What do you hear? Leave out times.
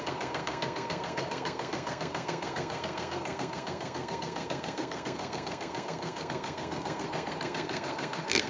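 CNY computerized embroidery machine stitching steadily on a test run after servicing: a fast even rattle of needle strokes over a steady motor whine.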